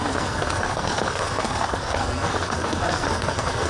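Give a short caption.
Steady outdoor background noise with many small, scattered ticks and pops throughout.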